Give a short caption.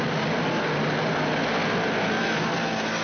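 Big Block Modified dirt-track race cars running laps together, their big-block V8 engines making a continuous loud drone with pitches that shift as the cars pass.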